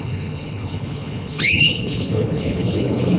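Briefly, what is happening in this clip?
Female domestic canary calling.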